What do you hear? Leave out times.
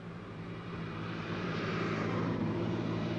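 A motor vehicle passing by.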